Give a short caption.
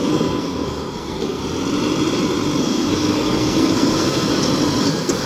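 4WD ute engine working hard as it crawls up a steep, rocky, rutted hill, the engine note swelling and easing several times under load.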